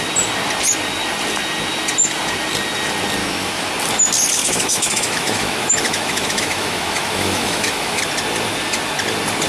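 Ruby-throated hummingbirds chipping and chattering: short high squeaky chips scattered through, with a burst of rapid clicky chatter about three and a half seconds in.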